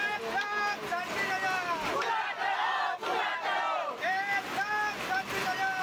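A group of mostly women's voices chanting loudly together in a crowded bus. The same high, rising-and-falling call repeats about every half second.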